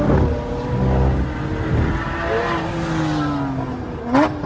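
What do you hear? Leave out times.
Tri-motor Tesla Model S Plaid driven hard on a race track, heard from inside the cabin. Road and wind noise run under a whine that rises and falls in pitch as the car accelerates and brakes, with a few short sharp peaks along the way.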